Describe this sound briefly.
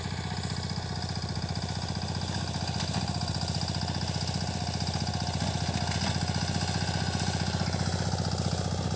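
BCS walk-behind reaper binder's engine running steadily as the machine cuts and binds wheat, growing louder as it comes closer.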